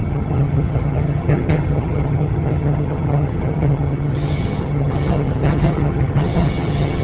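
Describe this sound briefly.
Sotetsu 8000 series electric train heard from inside the car while running: a steady low rumble of wheels on rail.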